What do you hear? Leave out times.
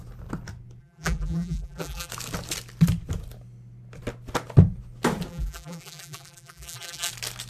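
A trading-card box and pack being opened by hand.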